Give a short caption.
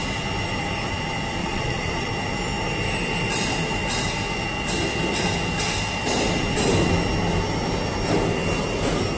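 Spray dryer running with a steady whine made up of several fixed tones. Over it come sharp knocks.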